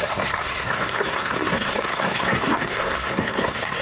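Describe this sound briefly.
A hose jet of water splashing steadily into a tarp-lined pool as it fills.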